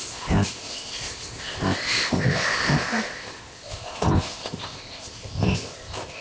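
Pig grunting, repeated short grunts about every second or so.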